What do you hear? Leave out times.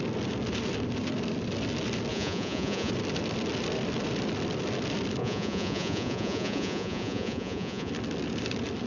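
Steady road and engine noise inside a moving vehicle, with light rain hitting the windshield.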